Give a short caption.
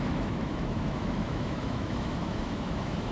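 Ocean surf.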